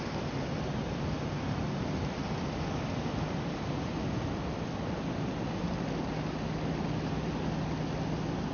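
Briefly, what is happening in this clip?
Bow wave and wash of a passing container ship, a steady rush of churning water along the hull, with a low steady hum under it.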